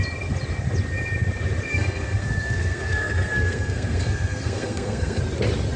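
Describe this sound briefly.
Passenger train led by a class 73 electro-diesel locomotive rounding a curve and drawing close. Its wheels squeal in several high, steady tones over a low rumble, getting louder as the locomotive nears and passes close by.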